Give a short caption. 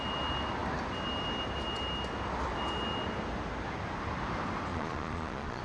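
Low-floor tram standing at a stop, its onboard equipment humming steadily, with street noise.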